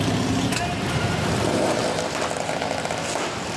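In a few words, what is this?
motorcycle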